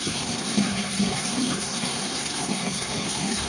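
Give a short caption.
Cold water running steadily from a bathroom tap into the sink.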